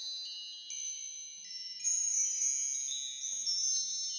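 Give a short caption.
High-pitched wind chimes tinkling: many small chimes struck at irregular moments, each ringing on and overlapping the next.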